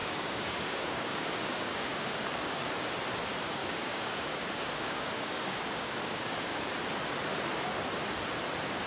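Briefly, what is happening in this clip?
Steady, even rushing noise that holds level throughout, with no swells, strokes or clicks.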